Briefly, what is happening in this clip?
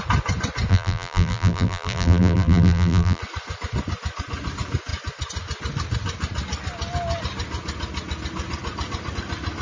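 VST Shakti power tiller's single-cylinder diesel engine running with a rapid, even chugging beat while the tiller drags a rake attachment through loose soil.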